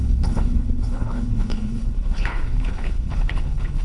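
Close-miked chewing of a mouthful of chicken pad thai rice noodles: many small wet clicks of the mouth and jaw.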